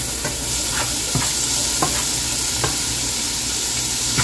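Small pieces of seasoned chicken sizzling in very hot oil in a frying pan, with a spatula stirring and scraping against the pan in short clicks every second or so.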